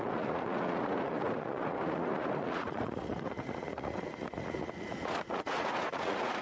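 Wind rushing over the microphone while travelling along a road, heard as a steady noisy rush. About two and a half seconds in it eases and a faint steady whine shows. From about five and a half seconds in come rapid knocks and rubbing as the camera is handled.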